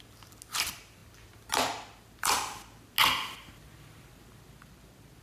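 White glossy slime dropping in folds into a glass bowl: four short plops about a second apart, each starting sharply and fading quickly.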